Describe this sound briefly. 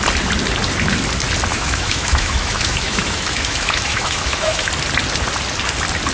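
Steady rain falling, with fine ticks of drops hitting a surface.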